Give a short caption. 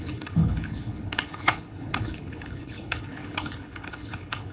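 Metal spoon stirring a thick wet spice paste in a white bowl, with irregular clinks and scrapes against the bowl.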